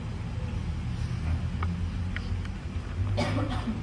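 A steady low rumbling drone, with a few faint clicks and a brief hissing burst about three seconds in.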